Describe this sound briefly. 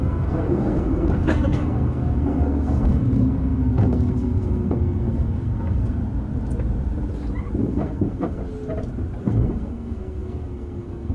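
Running sound inside a JR Kyushu 103 series 1500-subseries motor car as the train slows: its traction motor and gear whine falls steadily in pitch and fades.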